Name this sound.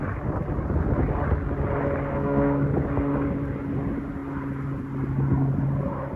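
airplane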